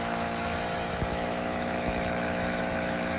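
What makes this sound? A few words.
hammer drill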